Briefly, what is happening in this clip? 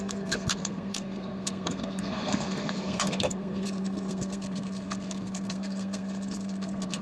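Bamboo sushi mat and plastic wrap handled by gloved hands while a sushi roll is shaped and rice is spread on nori: scattered light clicks, crackles and rustles.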